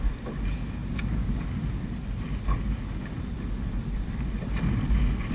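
Wind buffeting the microphone and choppy water lapping against a small boat's hull: a steady low rumble with a few faint clicks.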